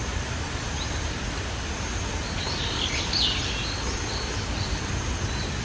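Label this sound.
bird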